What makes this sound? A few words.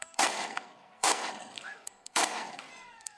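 gunshot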